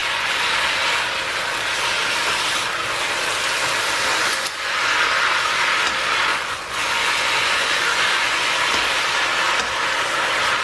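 Strips of beef flank sizzling in a hot oiled wok as they are stirred with a spatula: a steady frying hiss that briefly drops twice, about four and a half and six and a half seconds in.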